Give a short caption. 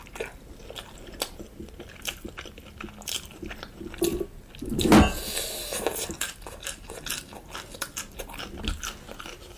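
Close-miked wet eating sounds of soupy noodles and boiled egg: chewing, mouth smacks and slurps, with small fork clicks against the bowl.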